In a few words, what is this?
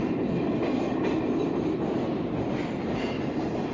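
subway train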